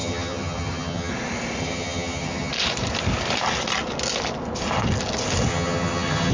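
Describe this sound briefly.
Aerosol spray-paint can hissing in repeated bursts of varying length as letters are sprayed, with short pauses between strokes and a few sharp clicks.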